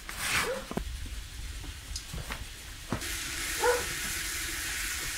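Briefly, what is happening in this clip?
Cloth towels rustling as they are pulled off a metal basin.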